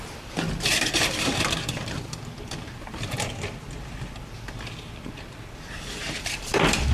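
Rain falling faintly, with scattered light clicks and one sharp knock with a low thud about six and a half seconds in.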